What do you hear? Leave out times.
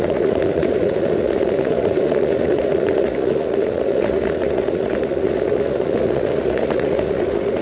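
Bicycle rolling steadily on an asphalt road, picked up by a camera on the handlebars: an even rolling noise from the tyres and road, with light rattling from the bike running through it.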